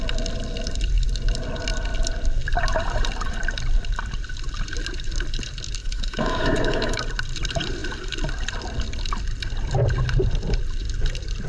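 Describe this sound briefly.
Underwater sound from a GoPro just below the surface in shallow rocky surf: muffled sloshing and gurgling of water surging over the rocks, with low rumbling surges that swell louder several times.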